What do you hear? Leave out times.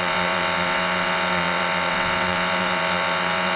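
E.D. Comp Special, a circa-1948 long-stroke sideport model diesel engine, running steadily at a constant speed while it swings a 9x6 propeller.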